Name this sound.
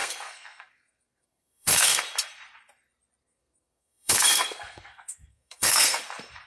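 rifle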